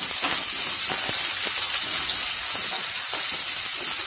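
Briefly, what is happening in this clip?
Sliced onions sizzling in hot oil in a nonstick frying pan: a steady high hiss. Now and then comes the light scrape of a wooden spoon stirring them.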